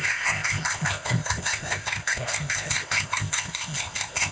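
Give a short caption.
Large old flywheel stationary engine being spun over by a tractor through a flat belt to start it, with the tractor engine running.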